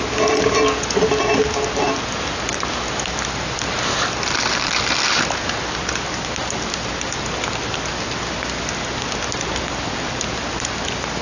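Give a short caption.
Small-scale camp cooking with a frying pan of eggs on a pot stove.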